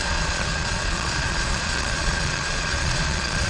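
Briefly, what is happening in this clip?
Steady low mechanical hum of running lab machinery, with a few faint steady high tones over it.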